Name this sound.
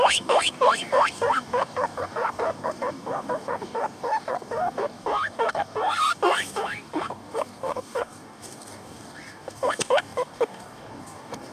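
guinea pig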